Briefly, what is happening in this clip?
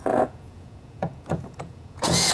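Cordless drill/driver backing screws out of a lightbar's polycarbonate top, running in about six short spurts, each motor whine rising as it spins up. Small clicks of handling and screws fall between the runs.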